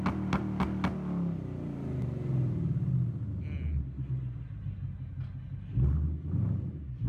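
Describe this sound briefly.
Ford Mustang GT's 5.0-litre V8 idling through an MBRP cat-back exhaust, with throttle blips.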